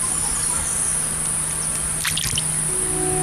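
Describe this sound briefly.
Outdoor ambience dominated by insects chirring in a steady high-pitched drone.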